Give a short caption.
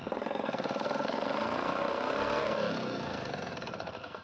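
1939 Elto Pal 0.9 hp two-stroke outboard motor spun over by a cordless drill on the flywheel nut.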